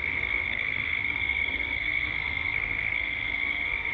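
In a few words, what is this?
cicada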